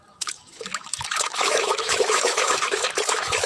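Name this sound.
water splashing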